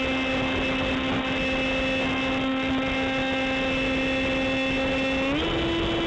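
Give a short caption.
Electric motor and propeller of an F-27Q Stryker flying wing, heard from the camera on board.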